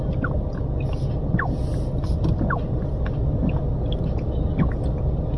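A person taking a long swig of soda from a glass bottle: faint gulps and short glugs come every second or so, over a steady low rumble.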